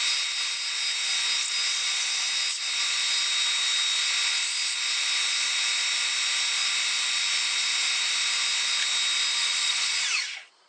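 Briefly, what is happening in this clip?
Ryobi benchtop belt sander running steadily while dogwood bandsaw-box pieces are sanded against the belt.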